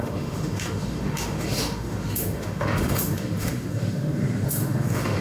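Budgerigars giving short, high chirps scattered through, with a soft knock about two and a half seconds in.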